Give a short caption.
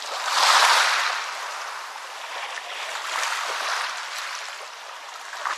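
Ocean waves breaking on a beach.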